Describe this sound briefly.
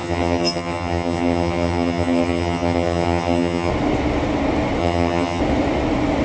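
Steady hum of boiler-room equipment running in the background.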